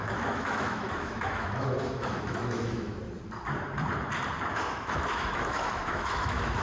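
Table tennis ball clicking off rackets and table in quick succession during play. A heavy low thump near the end is the loudest sound.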